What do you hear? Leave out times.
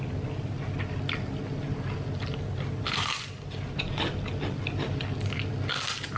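Close-up eating sounds: a person bites into a crisp white kerupuk cracker.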